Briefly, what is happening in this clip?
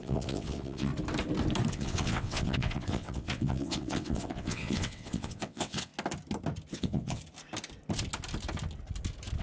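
Freshly caught mackerel flapping on a fibreglass boat deck, a fast, irregular patter of tail slaps and knocks.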